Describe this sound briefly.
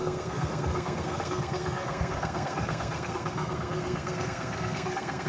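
An engine idling steadily, with a rumbling low end.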